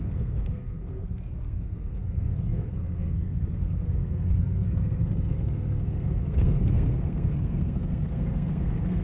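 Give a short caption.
1954 Ford Crestline driving, heard from inside the cabin: a steady low rumble of engine and road noise.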